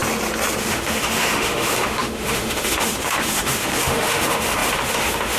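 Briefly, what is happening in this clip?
A rag rubbing over the hard plastic body of a 1983 G.I. Joe Skystriker toy jet as it is wiped down with baby oil, with frequent small clicks and knocks as the toy is handled and shifted on the bench.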